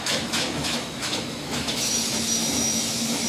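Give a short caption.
Pillow-type flow-wrapping and shrink-film packing machine running, with a rhythmic mechanical clatter.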